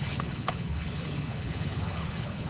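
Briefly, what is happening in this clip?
Steady high-pitched drone of forest insects, with a few faint clicks.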